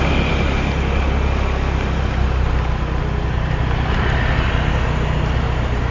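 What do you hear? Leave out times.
Motor scooter engine running steadily as it rides slowly, a continuous low hum under a steady hiss of rain and road noise.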